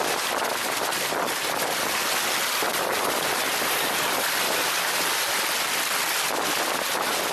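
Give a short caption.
Motorboat under way: wind buffets the microphone and water rushes and splashes along the hull and wake, a steady rushing noise with irregular gusts.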